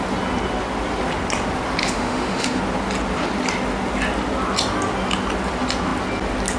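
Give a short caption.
A person eating porota and chicken curry by hand: chewing and wet mouth clicks, heard as scattered sharp clicks over a steady background hiss.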